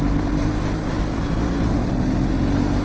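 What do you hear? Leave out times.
Motorcycle engine running on the move, with a steady low rumble.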